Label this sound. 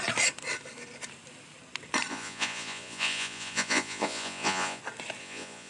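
spoon stirring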